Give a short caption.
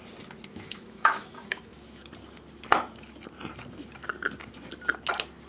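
Two people gulping mango drink from plastic bottles and small cartons: irregular short gulps, slurps and clicks of the packaging being handled and squeezed.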